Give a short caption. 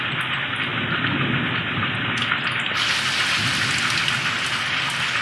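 Heavy rain falling steadily on waterlogged, ploughed ground.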